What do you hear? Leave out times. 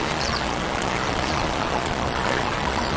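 Lake water lapping and splashing gently: a steady wash dotted with many small, irregular splashes.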